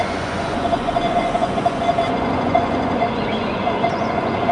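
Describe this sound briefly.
Steady city street ambience.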